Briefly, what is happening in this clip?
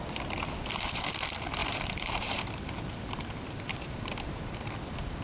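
Plastic bait bags crinkling and rustling as dry powdered fishing bait is scooped out of them with a small cup, in a few short bursts with light clicks.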